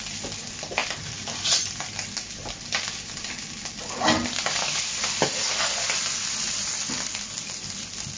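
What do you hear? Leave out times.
Prawn fried rice sizzling in a hot pan with a steady hiss, while a spoon scrapes and knocks as rice is scooped out onto a plate.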